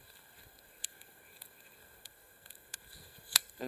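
Harbor Freight 8-inch folding saw's blade swung open and locking, with one sharp click near the end; a faint tick comes about a second in.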